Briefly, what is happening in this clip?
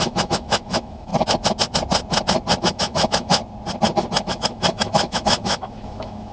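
MIG welder tack-welding an indicator hole shut in a steel car wing.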